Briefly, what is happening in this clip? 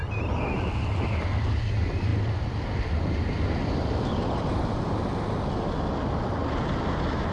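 Airflow buffeting an action camera's microphone during a tandem paraglider flight: a loud, steady, deep wind rumble.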